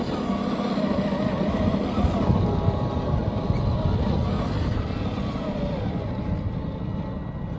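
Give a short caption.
Electric motor and gear drive of a 1/10 scale FMS Toyota FJ40 RC crawler whining, the pitch wavering up and down with the throttle, over the crunch of its tires on dirt and loose rock.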